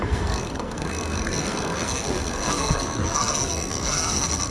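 Steady low rumble of wind and water around a small boat on open water. A thin, steady high-pitched whine comes in about half a second in, with a few light clicks near the start.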